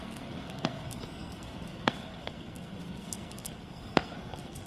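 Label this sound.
footsteps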